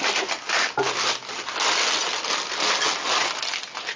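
A shopping bag rustling and crinkling as it is handled and pulled out, in irregular crackly bursts.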